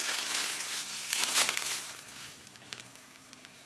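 PEVA plastic tablecloth with a thin fabric backing crinkling and rustling as it is handled, with small sharp crackles. It dies down about two seconds in, leaving only a few faint ticks.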